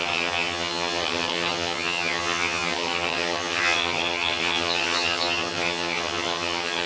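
Songbirds chirping repeatedly, a run of short rising-and-falling chirps over faint outdoor background noise, with a brief soft noise about three and a half seconds in.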